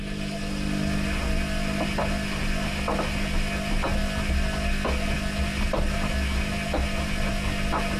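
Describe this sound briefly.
Privileg Classic 30612 front-loading washing machine in its wash phase: after a click.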